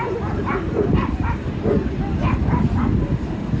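A dog yapping in short, high barks that come in quick runs of two or three, over a steady low rumble of outdoor background noise.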